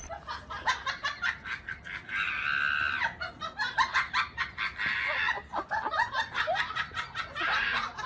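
People laughing, with rapid repeated bursts of giggling and shrieks.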